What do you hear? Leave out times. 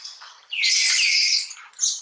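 Infant macaque crying in a tantrum.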